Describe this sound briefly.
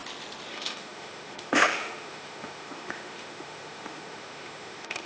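A cat pawing dry kibble out of its food bowl and eating it: a few short clicks and rustles of kibble against the bowl.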